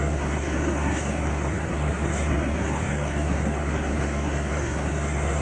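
Steady engine and road noise of a motorhome driving along, heard from inside the cab as an even low hum.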